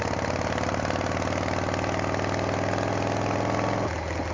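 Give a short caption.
Harley-Davidson Panhead V-twin engine running.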